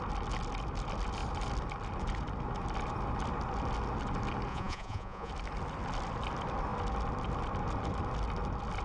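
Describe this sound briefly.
Wind and road vibration on a bicycle-mounted camera's microphone while riding.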